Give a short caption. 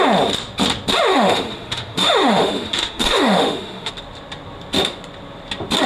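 Pneumatic ratchet spinning out the 10 mm back-cover bolts on a Honda MRVA automatic transmission case, in short repeated runs, each dropping in pitch.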